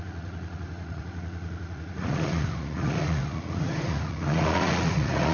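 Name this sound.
motorcycle exhaust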